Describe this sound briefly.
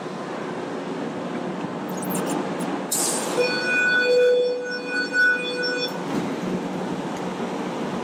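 Tram running on street rails, heard from inside the car: a steady rumble of wheels on track.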